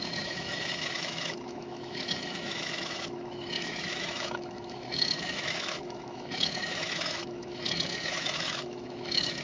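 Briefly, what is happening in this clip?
Wood lathe running with a steady motor hum while a turning tool cuts the inside of a spinning walnut crotch bowl. The rough shaving sound of the cut breaks off for a moment many times as the tool is lifted and set in again for each pass.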